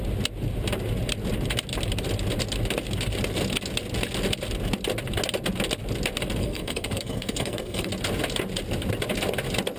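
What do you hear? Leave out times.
Heavy storm rain beating densely on a car's roof and windscreen, heard from inside the cabin over the steady rumble of the car's engine and tyres on the wet road.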